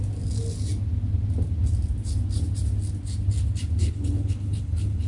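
Razor scraping through lathered stubble in a run of short, quick strokes, about four or five a second, over a faint steady low hum.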